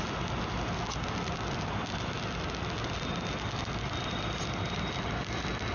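Twin General Electric TF34 turbofan engines of an A-10 Thunderbolt II, a steady jet rumble as the aircraft flies past and banks overhead.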